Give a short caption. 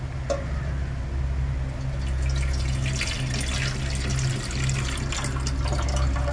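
Water poured from a glass jug into an empty stainless steel saucepan.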